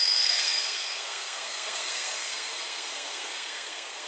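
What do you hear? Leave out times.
KiHa 40-series diesel railcars rolling along a platform at close range, with a steady rattling rumble of wheels on rail.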